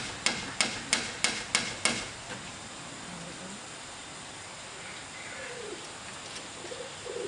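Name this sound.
hammer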